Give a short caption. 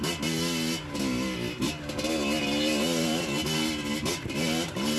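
Small off-road dirt bike engine revving up and down again and again.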